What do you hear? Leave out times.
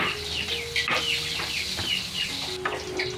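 Stone pestle grinding peanuts in a stone mortar: rough scraping and crunching, with a few sharp knocks of stone on stone.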